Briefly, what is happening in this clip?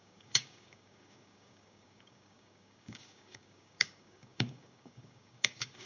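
A few sharp, irregularly spaced clicks from a utility knife blade cutting and prying at the plastic cover of a small aluminium padlock.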